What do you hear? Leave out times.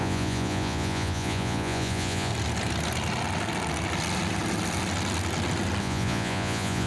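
Demolition derby cars' engines running and revving, the pitch rising and falling a few times.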